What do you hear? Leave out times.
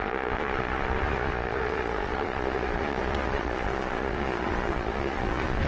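Wind rushing over the microphone of a moving e-bike, a dense low rumble, with a low whine that drops slowly in pitch.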